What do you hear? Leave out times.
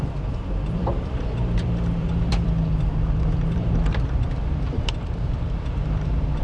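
Car cabin noise while driving slowly on a wet, slushy road: a low engine hum and tyre rumble that shift a little in pitch, heard from inside the car.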